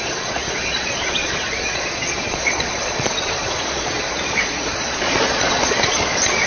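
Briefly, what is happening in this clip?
Riverbank ambience: a steady hiss of insects with many short bird chirps.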